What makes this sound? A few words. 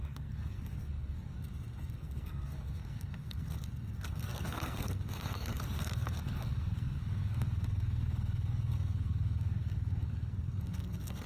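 leaves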